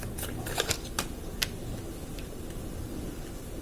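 Tarot cards being handled in the hands, giving a few light, sharp card clicks in the first second and a half, then faint.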